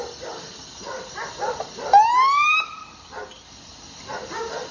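Dogs barking in short, irregular bursts, with one loud call about two seconds in that rises in pitch for under a second.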